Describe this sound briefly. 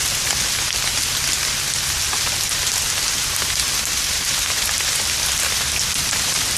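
Steady rain falling on forest leaves and ground, picked up by a trail camera's microphone.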